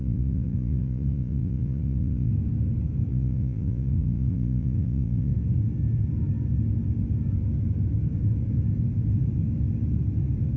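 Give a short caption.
Boeing 737-800's CFM56-7B jet engines at takeoff thrust, heard inside the cabin just behind the wing as the aircraft lifts off and climbs. The sound is a steady, loud, deep rumble with a faint low hum running through it.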